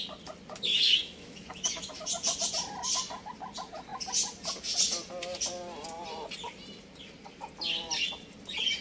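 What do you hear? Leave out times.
Young roosters clucking and calling, with a steady stream of short, high chirps.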